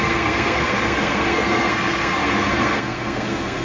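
KitchenAid stand mixer running on low speed, a steady motor hum as it beats a full bowl of cream cheese batter. The hum stops abruptly about three seconds in, leaving quieter room tone.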